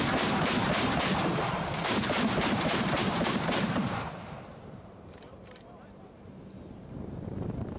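Twin-barrelled towed anti-aircraft guns firing rapid automatic fire for about four seconds, then stopping.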